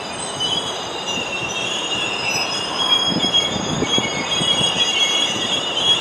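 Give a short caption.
Freight train wheels squealing on curved track: several high-pitched squeals at once, over a low rolling rumble.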